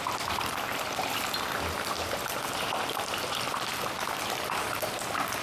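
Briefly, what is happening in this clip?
Cannoli dough shells deep-frying in a saucepan of oil at about 160 °C: a faint, steady sizzle with many small crackles and pops.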